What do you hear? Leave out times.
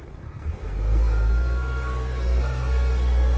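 Caterpillar 906H compact wheel loader's diesel engine running steadily while it maneuvers with a snow pusher.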